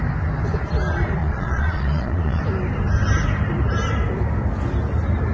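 A bird calling in short, faint calls about four times, over a steady low rumble, with two sharp clicks near the end.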